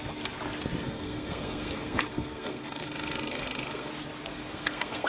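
Electric trolling motor running with a steady hum, with a thin high whine about three seconds in, moving the fishing boat along the shore; a sharp knock near the end.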